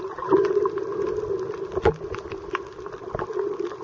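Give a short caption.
Underwater noise picked up by a camera held beneath the sea surface: a steady bubbling, watery rush with frequent small clicks and pops, a few sharper ones standing out.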